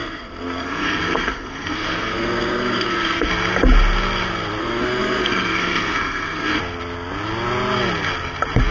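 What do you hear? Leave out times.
Petrol brush cutter with a chain cutting head running at high revs while cutting tall grass.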